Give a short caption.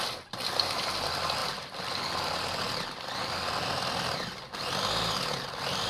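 Masterchef electric vegetable chopper's motor running, its blades chopping a full bowl of onion, tomato and capsicum. The whirring starts abruptly and is loud.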